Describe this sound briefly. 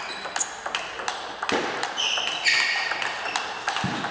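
Table tennis ball clicking back and forth off the paddles and the table in rallies, with short high squeaks.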